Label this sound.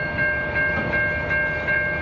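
level crossing bell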